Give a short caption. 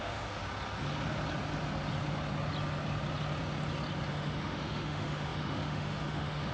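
Engine idling steadily.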